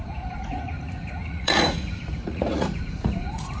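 Calipers and a flashlight being handled over a table, with one sharp knock a little before halfway and a softer one later. Faint tones glide up and down in the background.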